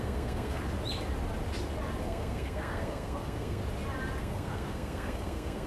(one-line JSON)
{"title": "觀音洞, Lüdao Township - Outside the temple", "date": "2014-10-31 11:48:00", "description": "Footsteps, Outside the temple, Birds singing\nZoom H2n MS +XY", "latitude": "22.67", "longitude": "121.51", "altitude": "49", "timezone": "Asia/Taipei"}